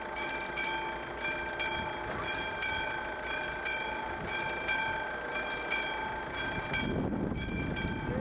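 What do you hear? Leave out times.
Classic mechanical warning bell of a Czech level crossing ringing with the flashing VÚD lights, struck in a steady repeating rhythm with its ring carrying between strokes: the crossing is closed for an approaching train.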